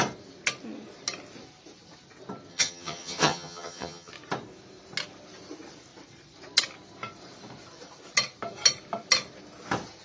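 Metal spoon stirring a thick cheese sauce with vegetables and chicken in a glass bowl, clinking irregularly against the glass, with some sharper knocks scattered through.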